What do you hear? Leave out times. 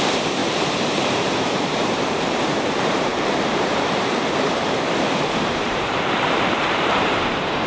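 Ocean surf breaking and washing onto a beach: a steady rush of waves with no distinct single breaks standing out.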